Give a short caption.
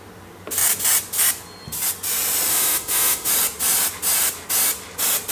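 Airbrush spraying paint onto a crankbait blank in many short hissing bursts, in quick runs with a few brief pauses: light, gentle passes laying down a thin coat.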